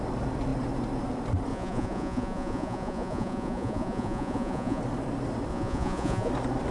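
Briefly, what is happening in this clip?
Steady road and engine noise inside the cabin of a Toyota 4Runner driving along a highway, a constant low drone with a few faint brief knocks.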